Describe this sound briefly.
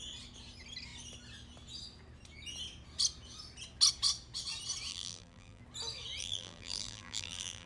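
A flock of lorikeets screeching and chattering.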